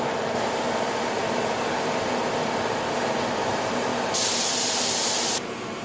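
Steady mechanical drone of workshop machinery with a paint spray gun hissing once, a little past the middle, for just over a second before cutting off sharply; the drone then drops to a quieter hum.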